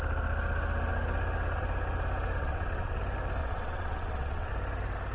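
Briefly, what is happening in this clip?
Harley-Davidson Pan America's Revolution Max 1250 V-twin running steadily at low parking-lot speed.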